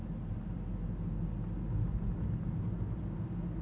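Steady low rumble of a car's engine and tyres on the road, heard from inside the cabin while driving slowly.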